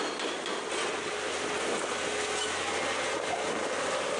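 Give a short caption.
A 4000 kg hydraulic breaker on a Komatsu PC490LC excavator hammering reinforced concrete in rapid, repeated blows. The excavator's engine runs steadily underneath.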